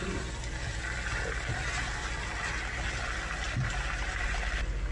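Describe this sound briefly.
Chicken pieces sizzling in fried yellow spice paste in a nonstick pot as they are stirred and turned with a spatula, with a few knocks of the spatula against the pot.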